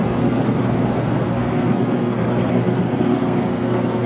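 Countertop blender motor running steadily, churning a thick, jar-full load of chopped onion, peppers, celery and garlic with vinegar into sofrito.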